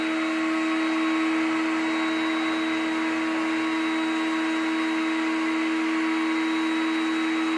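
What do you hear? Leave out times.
Vacuum cleaner running steadily with an even hum as its hose nozzle sucks sawdust off a bandsaw table.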